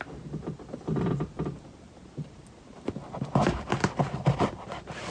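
A knife stabbing and knocking into a taped cardboard shipping box, with a quick run of sharp knocks about three and a half seconds in, then a short scraping cut near the end.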